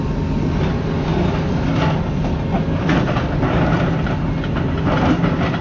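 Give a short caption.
CAT 336E excavator's diesel engine running steadily.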